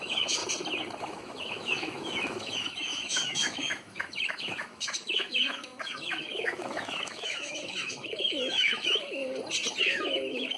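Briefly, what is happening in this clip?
A large flock of domestic pigeons feeding, many birds cooing over one another, with wing flaps.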